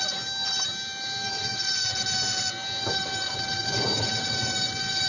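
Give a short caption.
Electric rotary tool handpiece with a small file bit spinning up to a steady high whine, grinding on a hearing aid shell to clean away dried instant glue around the faceplate.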